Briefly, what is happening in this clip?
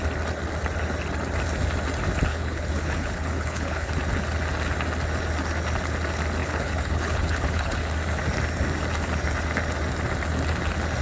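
Instant ramyeon broth boiling in a foil tray on a portable butane gas stove: a steady bubbling and hiss over a low rush.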